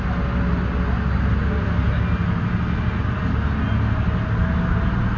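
Ship's engine running with a steady low rumble while the vessel is under way.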